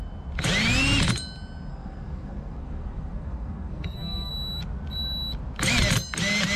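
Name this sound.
drill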